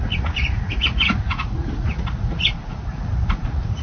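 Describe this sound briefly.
Small songbirds at a seed feeder giving many short, high chirps, with a few sharp taps in between.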